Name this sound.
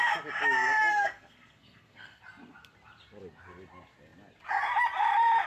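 rooster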